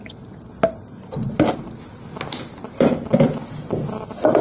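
Wooden spoon knocking and tapping against the soup maker's jug as the soup is stirred: several irregular knocks, the loudest near the end.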